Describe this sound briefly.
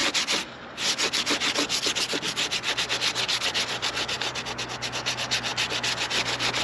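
Sandpaper rubbing over a gel coat patch on a fibreglass boat deck, sanding the repair back down so it can be redone.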